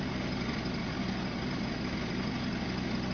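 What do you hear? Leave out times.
A steady low machine hum with a few constant low tones, unchanging throughout.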